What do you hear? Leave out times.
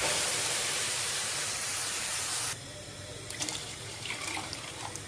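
Water poured into an aluminium pot of fried rice.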